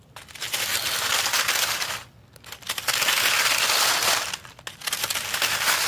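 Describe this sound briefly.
Dry fallen oak leaves being crunched and shuffled through underfoot.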